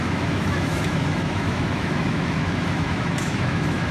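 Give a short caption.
Steady low rumbling background noise with no clear voices.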